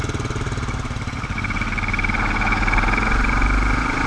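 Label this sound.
motorcycle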